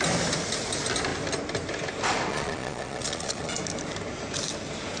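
Steady mechanical hum of a canteen servery with a few faint clicks and light clatter.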